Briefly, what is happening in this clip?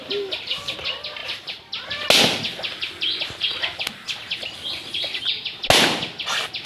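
Rubber balloons popping.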